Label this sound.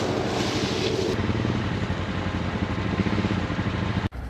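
vehicle engine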